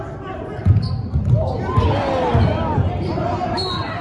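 A basketball bouncing on a hardwood gym floor during a game, a string of low thumps starting about a second in. Players' and spectators' voices echo around the large gym over it.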